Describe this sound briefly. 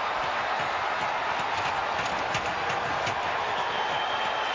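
Hockey arena crowd cheering and yelling after a shootout goal.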